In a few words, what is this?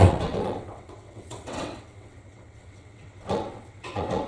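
handling noise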